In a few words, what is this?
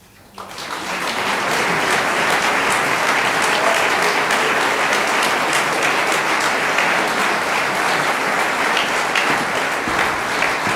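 applause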